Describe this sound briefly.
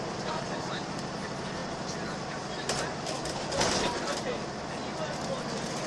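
Inside a Volvo B10BLE single-deck bus running at speed: steady engine drone and road noise.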